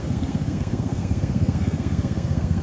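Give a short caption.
A motor engine running steadily: a low, pulsing rumble.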